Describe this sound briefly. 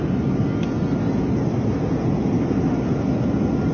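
Steady low roar inside an airliner cabin during a depressurization: engine and airflow noise.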